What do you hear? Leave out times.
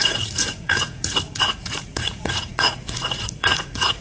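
Stone pestle grinding and crushing a wet spice paste of shallots, garlic, palm sugar and coriander seed in a stone mortar (Indonesian cobek and ulekan): a continuous run of quick gritty scrapes and knocks of stone on stone, with sharper clacks now and then.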